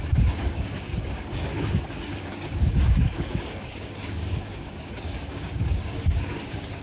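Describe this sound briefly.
Crochet handling noise: irregular soft bumps and a few light ticks as hands work a metal hook and yarn against a table, over a steady low background rumble.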